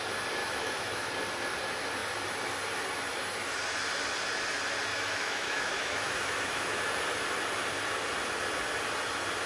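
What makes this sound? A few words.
hair dryer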